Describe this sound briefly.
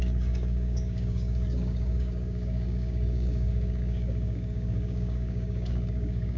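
Steady low hum of the fishing boat's engine running.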